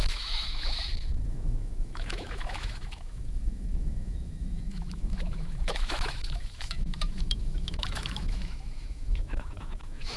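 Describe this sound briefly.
A hooked redfish thrashing at the surface beside a kayak, with irregular splashes over a steady rumble of wind on the microphone.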